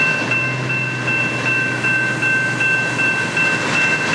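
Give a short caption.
Freight train's coal hopper cars rolling steadily past a grade crossing, with wheels clacking over the rail joints. Steady high ringing from the crossing bell runs over the rumble.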